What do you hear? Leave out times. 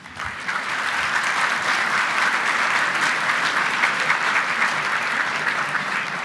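A large audience applauding.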